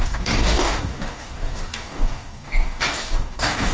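Bumps, knocks and rustling of movement as people walk through a house, with two louder noisy bursts, one about half a second in and one about three seconds in.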